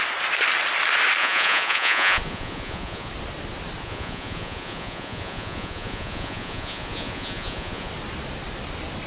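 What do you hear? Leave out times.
Forest ambience from trail cameras.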